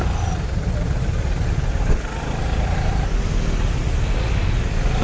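A motorcycle riding through slow, dense city traffic: its engine runs under a steady low rumble of wind on the bike-mounted microphone, with the surrounding cars around it.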